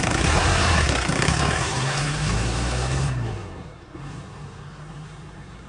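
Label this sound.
jeep engine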